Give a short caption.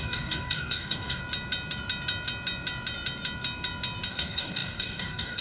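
Railroad crossing bell ringing steadily with rapid, evenly spaced strikes while the crossing signals are active.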